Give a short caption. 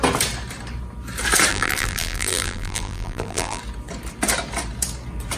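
A VEX competition robot's metal frame and gears being handled by hand, with scattered clicks and knocks.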